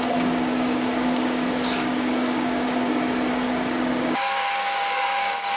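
Steady background hum that switches abruptly to a thinner, higher tone about three and a half seconds in. Near the end, a small screwdriver clicks and scrapes as it pries apart a pager's plastic case.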